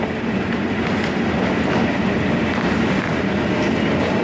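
A steady rumbling noise that grows slowly louder, with a few faint clicks.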